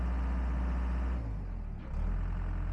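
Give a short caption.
Case 75XT skid steer's diesel engine running as the machine is driven and manoeuvred, its pitch dropping and rising several times with throttle and load.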